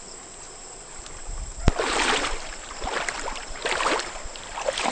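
Wading splashes in a shallow, rocky stream: water sloshing in strokes about once a second from about two seconds in, just after a single sharp click.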